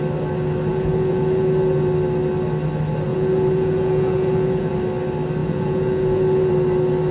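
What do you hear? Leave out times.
Steady cabin noise inside an Airbus A320 airliner taxiing on the ground: the jet engines at taxi idle and the cabin air system make a continuous hum with two held tones, one low and one mid-pitched.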